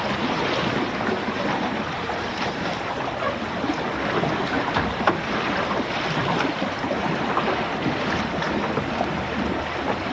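Water rushing and splashing along the hull of a Finn dinghy under sail, with small irregular slaps of water against the boat and some wind on the microphone.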